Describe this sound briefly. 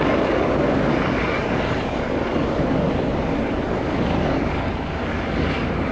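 Helicopter flying overhead.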